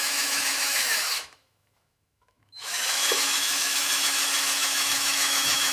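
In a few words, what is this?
drill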